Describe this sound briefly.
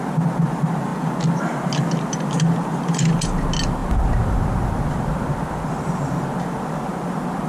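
A cluster of sharp metal clicks and clinks as a socket wrench unthreads the gutted idle air assist control valve from an Acura RSX's intake manifold and the valve is pulled free.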